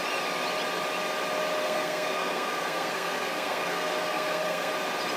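Steady machine hum with a constant whine from a DIY laser powder-bed metal 3D printer running a print.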